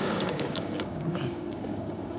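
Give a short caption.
Small river boat's motor running steadily.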